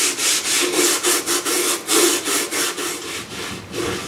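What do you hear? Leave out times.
Gray Scotch-Brite pad scrubbing the wet finish of an oak chair in quick, even back-and-forth strokes.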